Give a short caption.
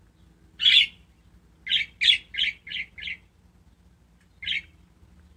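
Pet budgerigars chirping in short, sharp calls.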